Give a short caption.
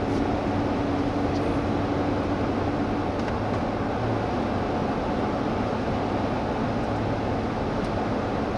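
Steady road and engine noise of a car being driven.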